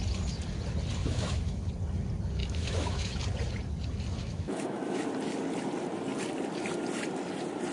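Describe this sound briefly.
Wind rumbling on the microphone with water lapping, and faint scraping and cutting of a knife working under a gar's bony armor.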